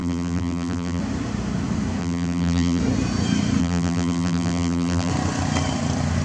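Steady low rumble of running motor traffic, with a few faint, short, high chirps about three and six seconds in.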